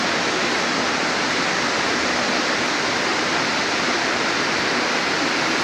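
Whitewater rapids of a wide river rushing, heard as a steady, even hiss of water.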